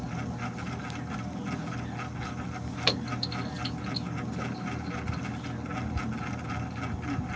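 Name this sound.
motor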